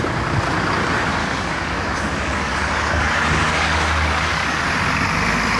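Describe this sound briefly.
Mercedes-Benz Citaro diesel city bus pulling away and accelerating, its engine note building to its loudest in the latter half.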